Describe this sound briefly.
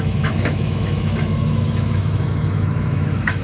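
Hitachi Zaxis 210 amphibious excavator's diesel engine running steadily as the machine digs.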